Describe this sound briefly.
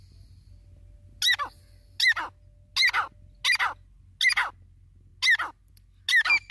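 Grey francolin calling.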